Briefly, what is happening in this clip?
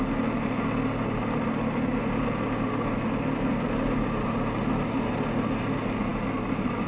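Jet ski engine driving a flyboard through its hose.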